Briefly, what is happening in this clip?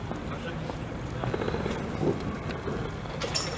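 Outdoor street ambience with faint voices in the background.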